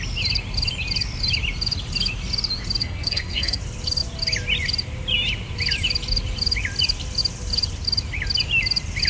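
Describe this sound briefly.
Outdoor nature ambience: insects chirping in a steady pulsing rhythm, with birds giving many short chirping calls over the top and a low rumble underneath.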